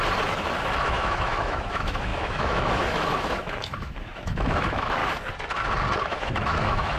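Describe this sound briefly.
Skis sliding and scraping over tracked-up snow, with wind rumble on the microphone.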